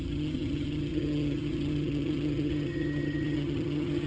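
Honda S2000 four-cylinder engine running at low revs with a steady drone as the car rolls slowly up close, other cars' engines idling behind it.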